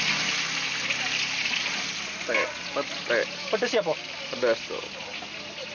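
Chillies frying in a steel wok: a steady sizzling hiss, strongest for the first couple of seconds and then easing off. Voices break in briefly from about two and a half seconds in.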